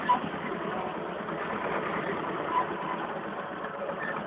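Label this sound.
tractor engine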